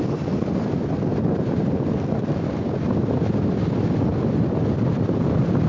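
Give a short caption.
Steady low wind rumble across the microphone of a THETA V 360-degree camera held outside a moving car, mixed with the car's driving noise.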